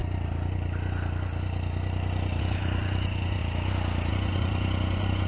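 Motorcycle with an aftermarket Akrapovic exhaust idling steadily, a little louder toward the end; the riders judge it quite a normal sound and not a bothersome one.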